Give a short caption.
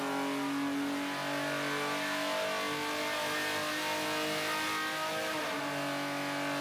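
Air-cooled four-valve racing engine with 3D-printed cylinder heads running on an engine dyno through a simulated race lap. The revs climb and fall.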